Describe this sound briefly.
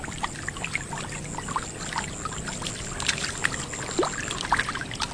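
Many catfish thrashing in shallow muddy water: continuous sloshing with many small, sharp splashes.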